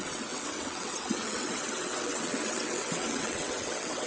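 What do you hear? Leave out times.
Shallow river water rushing and splashing over stones in a rocky riffle.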